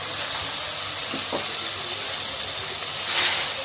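Chopped onion sizzling in hot oil in a kadhai, a steady frying hiss that swells briefly louder about three seconds in.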